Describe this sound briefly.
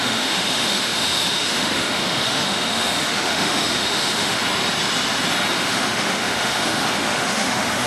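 Eurocopter EC135 helicopter's twin turbines and rotors running at takeoff power as it lifts off and climbs away overhead.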